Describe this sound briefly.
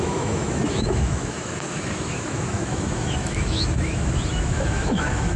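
Open-air field ambience: a steady background hiss with scattered short, high bird chirps.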